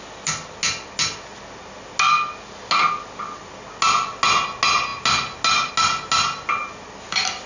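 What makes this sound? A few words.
blacksmith hammer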